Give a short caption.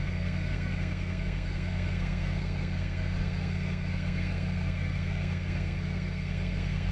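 Small aircraft engine running steadily in flight, heard on board: a loud, even drone that holds one pitch throughout.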